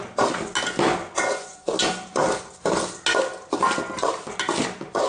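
Metal spoon scraping and stirring semolina roasting in ghee in a metal pan, in quick repeated strokes several times a second. The sound drops out completely for a moment near the end, then the stirring resumes.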